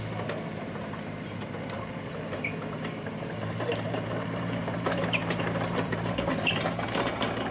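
Kubota U-25 mini excavator's diesel engine running steadily while the machine travels forward, with clanks and knocks from its rubber-padded steel tracks that come more often from about halfway through.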